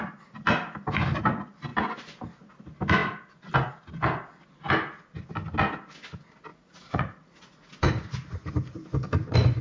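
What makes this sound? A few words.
clamps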